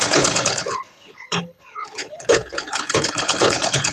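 Domestic sewing machine stitching, with a rapid, even run of needle ticks. It stops for about a second early on, then starts stitching again.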